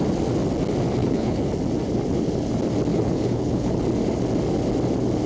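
Motorcycle riding fast, heard from the rider's seat: a steady rush of wind noise over the engine's low drone.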